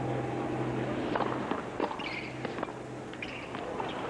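Tennis ball knocking off racket strings and the hard court in a serve and the first shots of a rally: several sharp pops, roughly a second apart, over a low stadium crowd murmur.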